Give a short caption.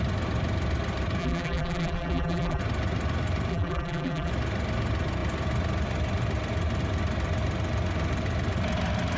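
Honda Acty HH5's small three-cylinder engine idling steadily during an air-conditioning refrigerant charge.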